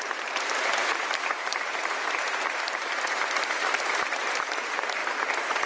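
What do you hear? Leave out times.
A large crowd applauding, breaking out suddenly and keeping up at a steady, dense level.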